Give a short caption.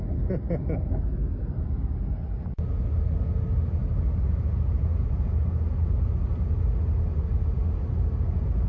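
Fire engine's engine and road noise droning steadily inside the cab while cruising on a motorway.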